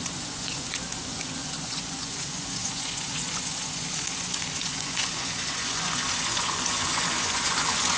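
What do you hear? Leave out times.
Sliced onions sizzling in hot oil in a frying pan while a wooden spatula stirs and scrapes them, with scattered light taps and pops.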